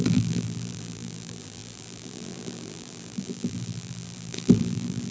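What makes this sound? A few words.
room tone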